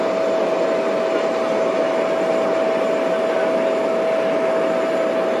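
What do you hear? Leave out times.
Boeing 777-9's GE9X turbofan engines on approach and landing: a steady broad rush of jet noise with a steady high whine running through it.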